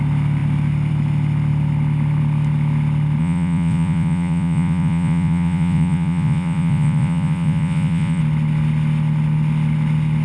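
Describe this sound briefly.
Motorcycle engine running at a steady cruise: a constant, unchanging drone with an even hiss of wind and road noise over it.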